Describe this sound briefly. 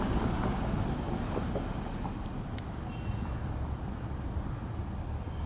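Road traffic passing through an intersection.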